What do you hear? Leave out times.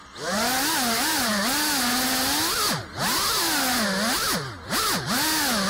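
FPV quadcopter's brushless motors and propellers whining loud from the onboard camera, the pitch swooping up and down constantly with throttle and dropping out briefly several times as the throttle is chopped. The quad is one the title calls unstable in its PID tune.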